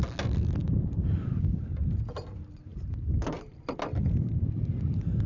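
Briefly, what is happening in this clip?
Spinning reel ticking and clicking as a hooked northern pike is played on a bent rod.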